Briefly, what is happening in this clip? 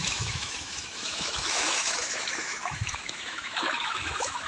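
River water splashing and trickling as someone moves through it by hand.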